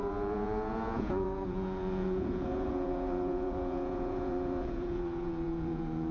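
Kawasaki ZX-6R's inline-four engine pulling with revs climbing, a shift up a gear about a second in, then running at steady revs that ease slightly down towards the end.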